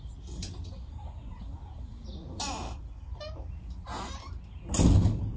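A bird giving a few short, harsh calls over a steady low wind rumble on the microphone, with a louder half-second rush of noise about four and a half seconds in.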